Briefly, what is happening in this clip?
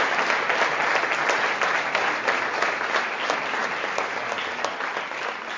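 Audience applauding.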